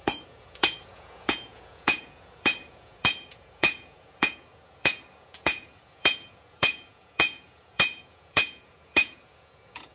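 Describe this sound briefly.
Hand hammer forging hot coil-spring steel on an anvil.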